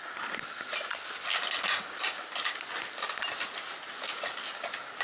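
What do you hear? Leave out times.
Irregular light clicks, taps and crinkles of a puppy chewing and pushing a small plastic toy car with a paper slip in it, teeth and wheels knocking on the plastic.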